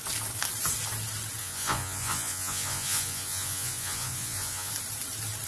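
Onions and spices sizzling in oil in a non-stick wok, with a spatula scraping and clicking against the pan as they are stirred.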